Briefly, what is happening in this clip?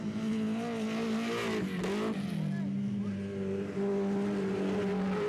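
Autocross cars racing on a dirt track, their engines repeatedly revving up and dropping back as they accelerate and brake around the circuit.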